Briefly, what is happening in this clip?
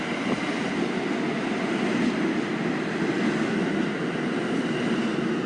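R160A-1 subway train pulling into the station and slowing along the platform: a loud rumble of wheels on the rails, with a high electric whine from the propulsion that jumps between pitches several times as the train slows.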